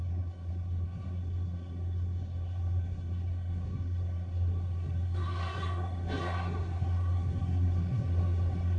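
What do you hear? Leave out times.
GEK-class diesel-electric locomotive 4018 hauling a passenger train past.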